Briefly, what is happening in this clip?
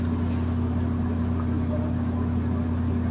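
Steady low hum of room tone.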